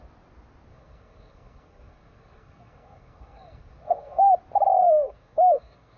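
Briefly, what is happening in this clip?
Spotted dove cooing.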